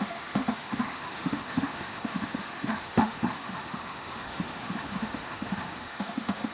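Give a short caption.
Food sizzling in a frying pan with a steady hiss, while a utensil stirs it and knocks against the pan in many short, irregular taps.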